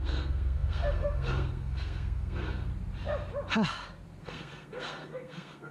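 A mountain biker panting hard, quick rhythmic breaths over a low wind and tyre rumble that dies away about four seconds in as the bike comes to a stop, with a short voiced sigh at that point.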